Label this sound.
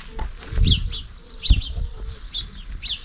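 bird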